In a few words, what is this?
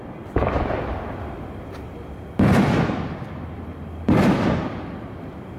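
fireworks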